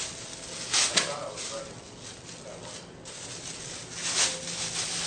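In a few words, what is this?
plastic bag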